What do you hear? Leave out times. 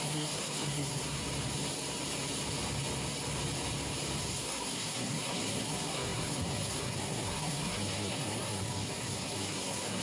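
Single-engine Cessna's piston engine and propeller running steadily in flight, heard from inside the cockpit as a low, even drone.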